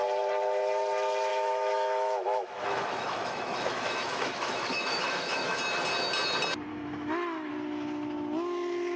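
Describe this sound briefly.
Steam locomotive whistle sounding a chord of several notes in long blasts over the noise of a running train.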